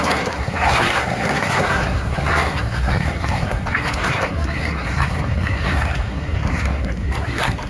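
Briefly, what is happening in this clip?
Wind buffeting the microphone, a steady low rumble, over choppy shallow seawater lapping and splashing in small irregular spurts.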